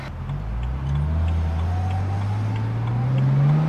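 BMW N54 twin-turbo inline-six in an E92 335i accelerating, heard from inside the cabin: the engine note climbs slowly and steadily in pitch from low revs, starting about a quarter second in.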